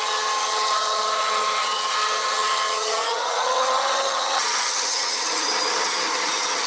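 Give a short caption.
Woodworking power tools cutting pine: a table saw runs and rips a board.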